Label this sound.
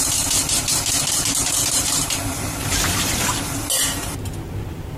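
strainer rinsing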